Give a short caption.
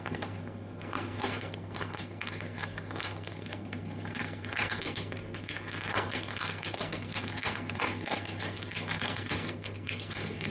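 Clear plastic sleeve crinkling in irregular crackles as a paper photo print is slid out of it by hand.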